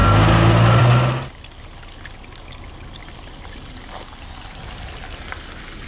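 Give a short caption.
Backhoe loader's diesel engine running steadily as it works.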